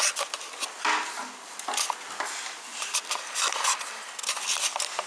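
Handling noise from the recording device: irregular rubbing, scraping and clicking as it is moved about with something pressed over its lens and microphone.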